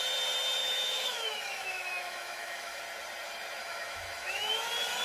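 Revlon One-Step Hair Dryer & Styler's fan motor running with a whine, switched to a lower speed about a second in so the whine drops in pitch, then switched back up near the end so it rises to full speed again.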